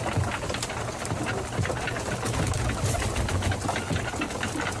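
A flock of domestic pigeons cooing in a low, steady hum while they feed, with many short sharp ticks of beaks pecking grain off the ground and an occasional wing flap.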